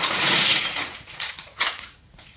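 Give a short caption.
A plastic bag of Lego bricks crinkling as it is opened and handled, with the small plastic bricks clattering out onto a glass tabletop and clicking together as they are sorted.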